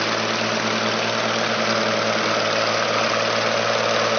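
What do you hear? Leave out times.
1959 John Deere 95 self-propelled combine running steadily while harvesting wheat.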